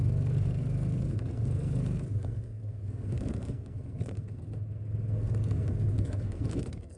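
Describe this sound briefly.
Golf cart driving along a rough dirt trail, its motor giving a low steady hum that swells and eases as it speeds up and slows.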